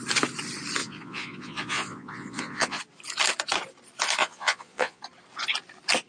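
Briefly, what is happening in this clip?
A small cardboard product box being opened by hand.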